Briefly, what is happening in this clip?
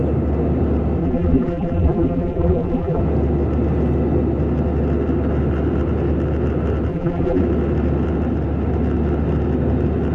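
Steady in-flight cabin noise of an Airbus A320-214 heard from a window seat by the wing: an even rush of airflow over the fuselage with the drone of its CFM56 turbofan engines and a deep low rumble, unchanging throughout.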